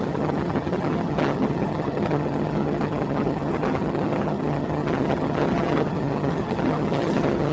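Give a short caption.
Class 37 diesel locomotive's English Electric V12 engine working steadily as it hauls a train, heard through an open coach window with heavy wind on the microphone and the rumble of wheels on the rails.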